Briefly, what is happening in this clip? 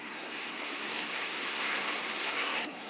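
Buttered bread slices sizzling butter side down in a hot grill pan, with vegan butter spread frying under them. It is a steady frying hiss that grows slowly louder.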